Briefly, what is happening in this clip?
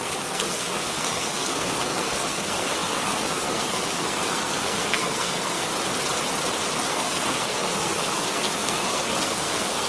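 Steady rain, an even hiss of falling rain that keeps up without a break.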